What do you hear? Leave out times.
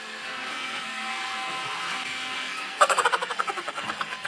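Vacuum cleaner running steadily, its motor giving a constant hum under a rushing noise.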